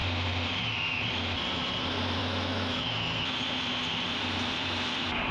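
Belt grinder running with steel pressed against the sanding belt: a steady grinding noise with a high whine that wavers in pitch over a low motor hum. The grinding stops near the end.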